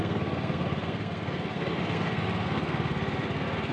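Engine of a wooden river boat running steadily, with a fast, even chugging beat.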